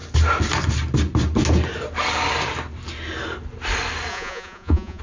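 Hands working on a craft piece: a few light knocks and clicks, then soft rubbing and breaths.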